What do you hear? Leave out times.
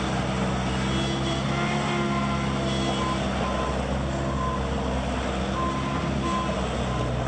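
New Holland L190 skid steer loader's diesel engine running steadily while the machine drives and turns.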